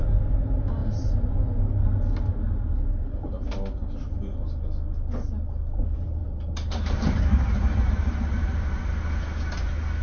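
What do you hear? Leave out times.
Cabin noise of a Mercedes-Benz Sprinter City 45 minibus on the move: a steady low rumble of engine and tyres, with light interior rattles and clicks.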